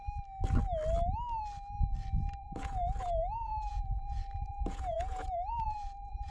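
Gold metal detector's steady threshold tone, dipping and warbling as a pick repeatedly strikes and scrapes the gravelly ground beside its coil, a few strikes a second.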